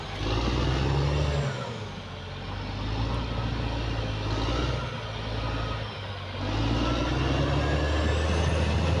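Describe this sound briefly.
Caterpillar D6R XL bulldozer's diesel engine working under load as it pushes earth, with a high whine above the engine note.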